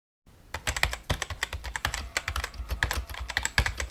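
Rapid typing on a computer keyboard: a fast, uneven run of key clicks that starts about half a second in.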